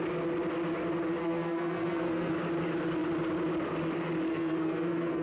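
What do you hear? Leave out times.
Formula Ford 1600 single-seaters racing, their 1600 cc Ford four-cylinder engines held at high revs in a steady, slightly wavering note.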